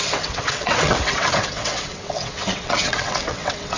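Wooden spatula stirring chunks of mutton in a metal pressure-cooker pot: irregular scrapes and light knocks against the pot.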